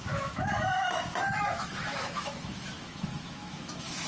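A chicken calls once, a drawn-out call lasting about a second, with two sharp clicks during it. Near the end, water starts pouring into a bowl.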